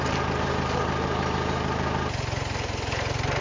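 An engine idling steadily, its sound changing abruptly a little over halfway through.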